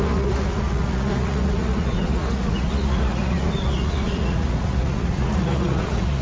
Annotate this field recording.
Entre deux ruches du rucher du jardin vagabond à Aix-les-bains les abeilles sont en pleine collecte et font d'incessants aller retour vers les fleurs, quelques oiseaux dans le bois voisin.